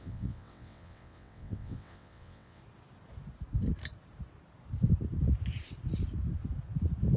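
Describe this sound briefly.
Irregular low rumbling and rustling on an outdoor microphone, in bursts that come and go.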